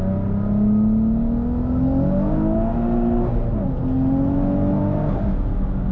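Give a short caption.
Twin-turbocharged 2006 Nissan 350Z's VQ35DE V6 pulling hard under acceleration, its pitch climbing and dropping back at each gear change several times.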